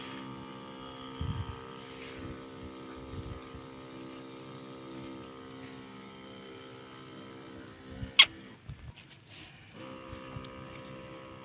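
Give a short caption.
Battery-powered backpack sprayer's pump motor running with a steady hum as the sprayer is worn in use.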